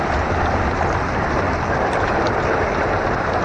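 Steady thunderstorm rain falling after the hail has stopped. A brief low rumble near the end.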